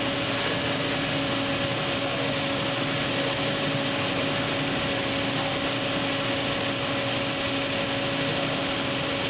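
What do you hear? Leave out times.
Toyota 2UZ-FE 4.7-litre V8 idling steadily, its camshaft sprocket timing just corrected after a botched timing belt job.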